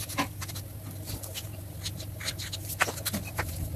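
Pencil drawing on a sheet of red craft paper: faint, light scratching strokes coming and going, a little more often near the end.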